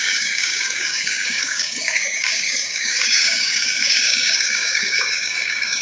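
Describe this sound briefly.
Canned fish in tomato sauce hitting hot oil in an aluminium mess tin on a portable gas stove and sizzling, starting suddenly and slowly dying down.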